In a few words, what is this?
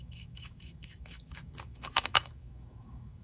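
nail polish bottle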